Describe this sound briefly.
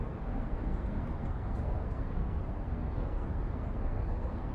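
Steady low rumble of city traffic, with sparse short chirps of small birds scattered over it.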